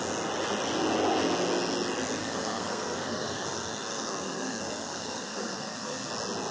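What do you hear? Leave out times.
Electric dog-grooming clipper fitted with a No. 7 blade running steadily as it shaves a cocker spaniel's muzzle.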